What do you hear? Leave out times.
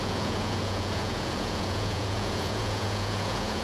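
High Speed Train (InterCity 125) diesel power cars running under power as the train pulls away along the platform, a loud steady low drone.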